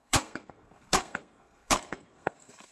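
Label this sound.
pistol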